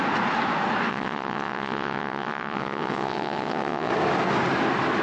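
Passing road traffic: a steady rush of tyre and engine noise that swells a little past the middle.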